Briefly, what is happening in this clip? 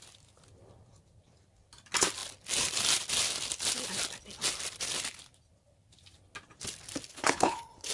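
Thin clear plastic bag crinkling and rustling as it is pulled off a stainless steel mixing bowl, in three spells.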